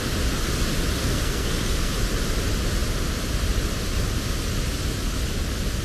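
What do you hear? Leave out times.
The River Braan's waterfall and rapids rushing steadily over rocks, a continuous loud wash of water.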